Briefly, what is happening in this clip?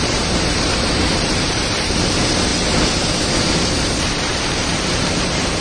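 Ship's engine-room machinery noise: a loud, steady rushing hiss.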